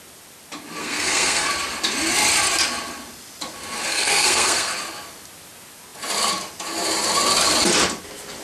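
Small electric motor and wheels of a motorised toy base whirring as it drives across a wooden floor, in three spells with short breaks. A sharp knock about seven and a half seconds in.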